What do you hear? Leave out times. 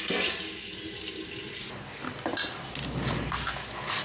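Stuffed potatoes sizzling and crackling in hot oil in a steel kadhai as they are turned.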